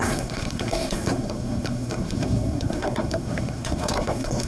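Scattered light clicks and taps of hands fitting a 120 mm BitFenix Spectre Pro case fan to a PC chassis, pulling its silicone anti-vibration mounting pins through the screw holes.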